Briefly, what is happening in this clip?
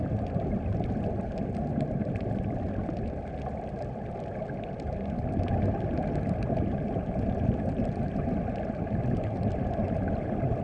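Steady, muffled underwater noise heard through a waterproof camera housing: a low rumble with air bubbles from divers' and helmet air supplies.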